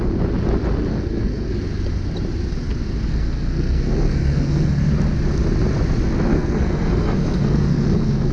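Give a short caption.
Steady engine, wind and road noise from a two-wheeler riding through traffic.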